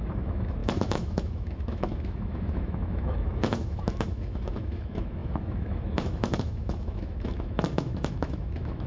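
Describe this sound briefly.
Aerial fireworks display.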